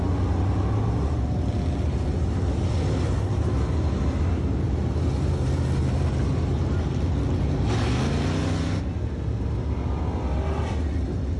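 Several dirt late model race cars' V8 engines running at speed around a dirt oval, a steady heavy drone. The pitch rises as they accelerate, and the sound swells as a car passes close about seven and a half seconds in and again near the end.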